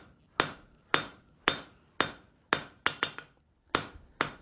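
Blacksmith's hand hammer striking a red-hot steel bar on an anvil, drawing it out: steady blows about two a second, each ringing briefly, with a few quicker, lighter taps about three seconds in and again near the end.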